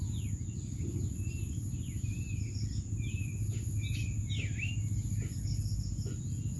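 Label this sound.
bird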